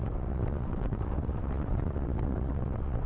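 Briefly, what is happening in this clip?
Wind rushing and rumbling on the microphone of a camera mounted outside a moving campervan, a steady noise with no breaks.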